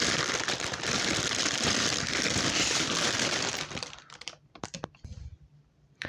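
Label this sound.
plastic bag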